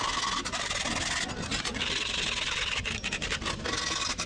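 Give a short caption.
A hand file rasping along the cut edge of a thin metal sheet, smoothing it in a run of quick strokes with a few short pauses.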